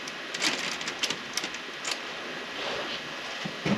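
A few faint clicks and scrapes from a metal squeeze-lever cookie scoop releasing dough onto a parchment-lined sheet, then a louder scrape and click near the end as it digs more dough from a plastic bowl.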